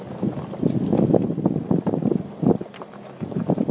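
Nissan Xterra SUV jolting along a rough, rocky gravel road: a continuous low rumble broken by frequent irregular knocks and rattles as the wheels hit stones, with wind buffeting the microphone.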